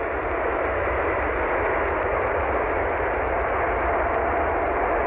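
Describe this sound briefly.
Airbus A380's four jet engines at takeoff power.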